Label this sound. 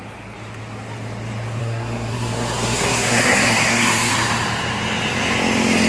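vehicle engine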